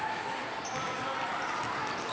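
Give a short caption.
Basketball being dribbled and bouncing on a hardwood gym floor, with sneakers squeaking, over steady chatter and calls from players and spectators in a large echoing hall.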